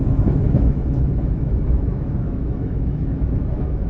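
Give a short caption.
Argo Parahyangan passenger train running along the track, heard from inside the carriage as a steady low rumble.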